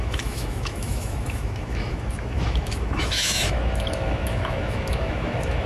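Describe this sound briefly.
A man chewing a bite of peach.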